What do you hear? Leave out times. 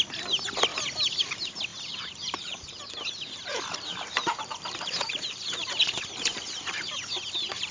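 Chickens and chicks clucking and peeping, many short high calls overlapping.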